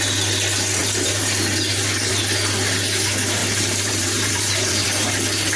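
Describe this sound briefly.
Sharp ES-F886S-R top-loading washing machine filling with water during a test run on a replacement control module: a steady rush of water with a constant low hum under it.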